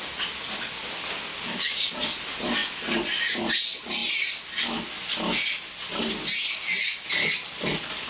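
A sow and her newborn piglets grunting and squealing. From about one and a half seconds in, the short calls come quickly one after another.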